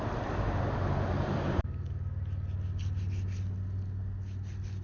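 A steady rushing noise cuts off abruptly about one and a half seconds in. After it come a knife's short, irregular scraping strokes as skin and fat are trimmed off raw pork, over a low steady hum.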